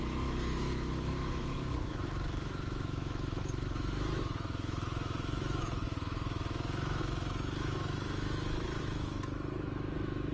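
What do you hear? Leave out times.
Motorcycle engine running under way, its pitch shifting up and down with the throttle.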